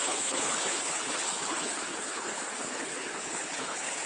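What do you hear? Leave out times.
Small waves breaking and washing up onto a sandy beach.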